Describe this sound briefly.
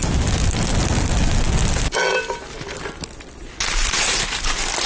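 Parchment paper and foil crinkling in two long spells.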